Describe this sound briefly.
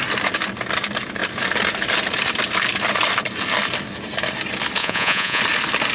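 Paper bag crinkling and rustling in a continuous crackle as it is handled and its top is folded and crumpled over.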